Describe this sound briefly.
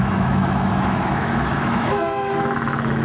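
Freight locomotive's multi-note air horn sounding four blasts, long and short, as the train approaches a street grade crossing: the crossing warning. A low rumble of the moving train runs under the horn.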